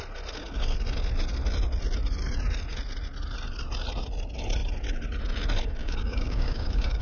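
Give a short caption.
Suzuki Jimny driving on a rough dirt track, heard from inside the cabin: a steady low rumble of tyres on gravel with scraping and rattling.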